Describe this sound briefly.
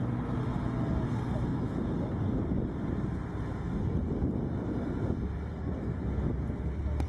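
Sherman tank engines running with a steady low drone as the tanks drive past.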